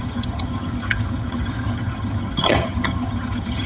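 Handling of a screwdriver and a styrofoam flower wreath on a craft table: a few faint clicks, then one sharp knock about two-thirds of the way through, over a steady low hum.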